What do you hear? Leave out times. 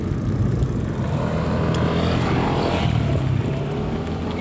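Street traffic heard from a moving bicycle.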